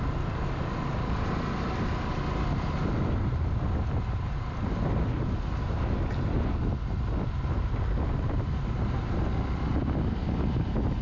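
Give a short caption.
Honda Twister 250 single-cylinder motorcycle being ridden, its engine running steadily under heavy wind buffeting on the microphone.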